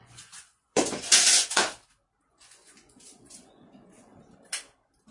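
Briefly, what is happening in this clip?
Rustling and scraping from handling potting soil.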